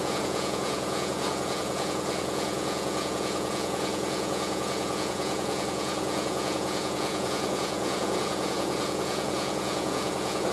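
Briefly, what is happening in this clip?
Steady machine hum, like a motor running, with several held tones over an even hiss.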